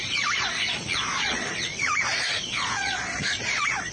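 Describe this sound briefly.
Nestlings in the nest begging for food: a dense run of short, high chirps that bend up and down in pitch, many overlapping, as the chicks gape.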